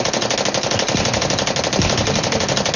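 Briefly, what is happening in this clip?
Fast automatic gunfire.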